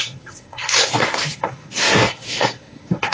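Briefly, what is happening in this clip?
A 2016-17 Upper Deck Ice hockey card box being opened and its packs torn open and handled: a run of short, sharp crinkling and tearing noises of cardboard and wrapper, with brief pauses between them.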